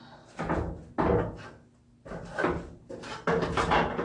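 Irregular knocks and clunks, about half a dozen, from people climbing on a stepladder and scaffold planks, the loudest near the end.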